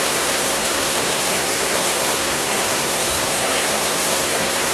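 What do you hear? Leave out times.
Small cascading waterfalls pouring into a rocky pool: a steady, even rush of falling water.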